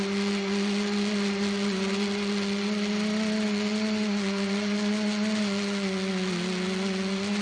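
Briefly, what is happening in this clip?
ETFD2 flying-disc multicopter's motors and propellers buzzing steadily in flight, the pitch wavering up and down as the throttle changes.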